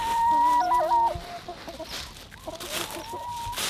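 Backyard hens calling and clucking: a long drawn-out call at the start and another about three seconds in, with shorter clucks between and a few short scratchy noises.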